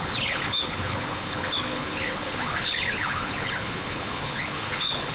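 Budgerigars chattering: a continual run of quick chirps and squeaky warbling notes, broken by short high peeps every second or so, over a steady background hiss.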